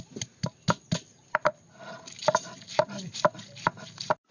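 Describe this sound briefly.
Stone roller knocking and crushing pieces of raw green mango on a flat stone grinding slab to make chutney.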